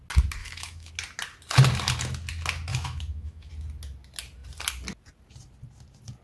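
Plastic candy wrappers crinkling and rustling as wrapped sweets are handled, with scattered sharp clicks; busiest in the first few seconds, dying away to a few faint clicks after about five seconds.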